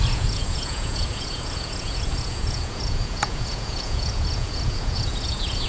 Buzen, Valchiusa TO, Italia - Trees
Trees - HerreraDos (experimental Folk - Fieldrecordings)